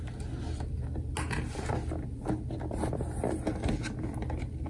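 Hands handling and turning a cardboard Nendoroid figure box on a table: scattered light taps, rubs and scrapes of fingers and box, the clearest about one and a half and two seconds in, over a low steady hum.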